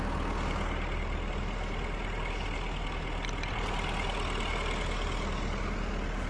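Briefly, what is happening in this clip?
Massey Ferguson 86 combine harvester running steadily: a constant low engine drone with a dense wash of mechanical noise over it.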